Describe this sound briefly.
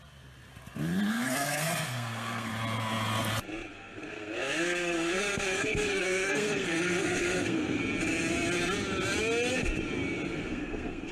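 2019 KTM SX 125 single-cylinder two-stroke motocross bike.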